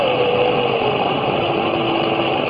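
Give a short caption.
Radio static.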